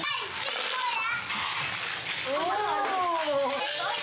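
Young children's voices, chattering and calling out as they play, with one long sliding vocal sound that rises and then falls over roughly the last second and a half.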